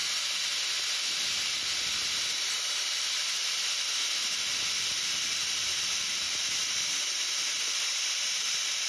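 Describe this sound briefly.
End mill on a vertical milling machine taking a finishing cut around a pocket in an aluminum block, with a steady high hiss.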